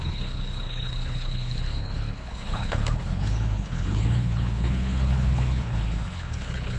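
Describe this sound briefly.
Land Rover Discovery TD5's five-cylinder turbodiesel engine running as the 4x4 pulls through deep muddy ruts.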